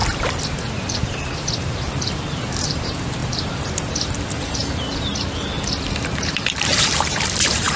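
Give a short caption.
Shallow muddy pond water sloshing and splashing as a person wades and works her hands through it.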